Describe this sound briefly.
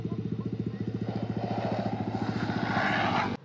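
Motorcycle engines running hard through a hairpin bend.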